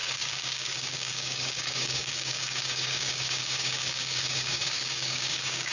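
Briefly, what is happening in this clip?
Chicken slices, garlic and shrimp sizzling in hot oil in a wok, with a spatula tossing them.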